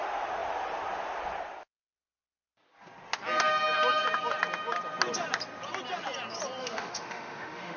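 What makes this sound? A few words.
gym crowd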